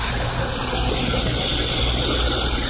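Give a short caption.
Radio-controlled drift car sliding on asphalt.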